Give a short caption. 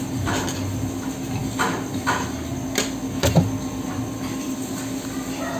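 Hands handling a crochet piece and a metal crochet hook on a tabletop.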